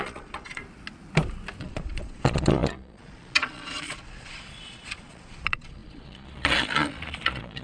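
Metal clanks, knocks and rattles of a rusty steel RV step assembly being lifted and tilted by hand, its hinged steps and linkage shifting, with a few short squeaks among them. The loudest clatter comes about two and a half seconds in.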